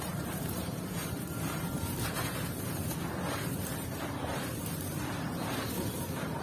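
Hands crushing a dry square of compacted sand and gritty red dirt, the crumbled grit pouring onto gravel in a steady gritty rush broken by repeated crunches.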